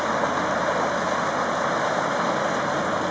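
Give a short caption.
Inland cargo barge's diesel engine running steadily with water churning along the hull, getting gradually louder as the stern passes close by.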